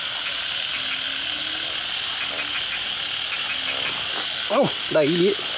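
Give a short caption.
Narrow-mouthed frogs (Isan 'ueng') calling after rain: a handful of short, low croaks at irregular intervals over a steady high chorus of insects.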